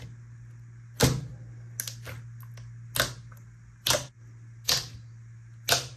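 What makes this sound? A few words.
slime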